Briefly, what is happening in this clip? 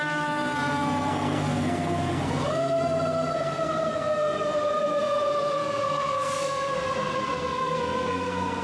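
Emergency vehicle siren wailing in long sweeps that rise quickly and sink slowly.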